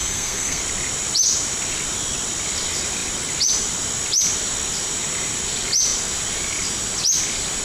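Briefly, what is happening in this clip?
Forest ambience.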